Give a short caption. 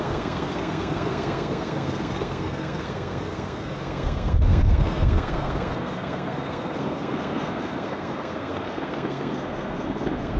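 AH-64E Apache attack helicopters hovering and air-taxiing low, their rotors and twin turboshaft engines making a steady, even drone.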